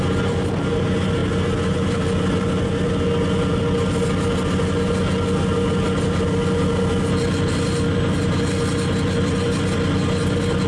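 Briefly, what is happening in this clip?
Ferry engines running with a steady, unchanging drone, heard from the stern deck over the rush of the churning wake.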